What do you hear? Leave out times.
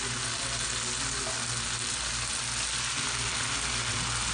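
Tomato sauce and sautéed onion, garlic and carrots sizzling steadily in a hot pan of oil.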